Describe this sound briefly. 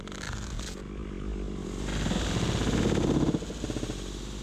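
Stihl MS 460 two-stroke chainsaw running at idle.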